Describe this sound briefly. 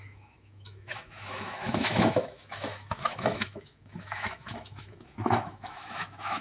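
A roll of sheet media rustling and rubbing as it is unrolled by hand and slid into a cutting plotter, in two stretches of handling.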